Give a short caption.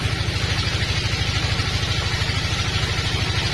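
Sawmill band saw running and cutting through a teak log: a steady low machine drone under a constant higher hiss from the blade in the wood.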